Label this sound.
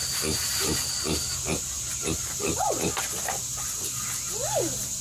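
pig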